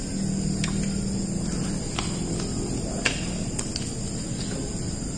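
Scattered sharp clicks and crunches of people eating with their hands, biting raw pak choi and cucumber, over a steady high whine.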